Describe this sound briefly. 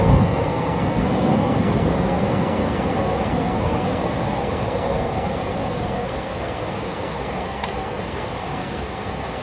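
Torrential cloudburst rain making a steady rush over the city.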